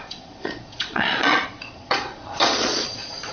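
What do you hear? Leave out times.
Chopsticks clicking and scraping against a ceramic bowl as rice is shovelled from the rim into the mouth, in irregular strokes.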